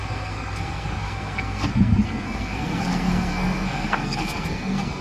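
Diesel engine of an Escorts Digmax backhoe loader running steadily, with a short louder surge about one and a half seconds in.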